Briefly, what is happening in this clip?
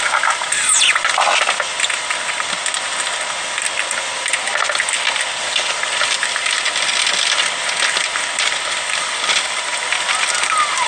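Interior window frame being handled and fitted into the existing window opening: scattered knocks and clicks.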